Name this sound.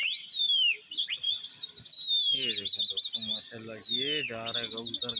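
whistle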